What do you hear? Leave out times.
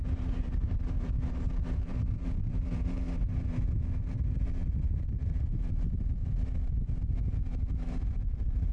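Johnson V6 outboard motor running steadily at speed, with the boat running across the water and wind on the microphone.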